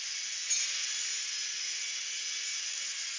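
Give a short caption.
Steady hissing whir of a handheld bottle-capping tool, unbroken throughout.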